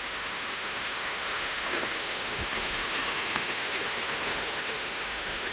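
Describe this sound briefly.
Steady hiss of a small stream flowing, with a few soft low thumps.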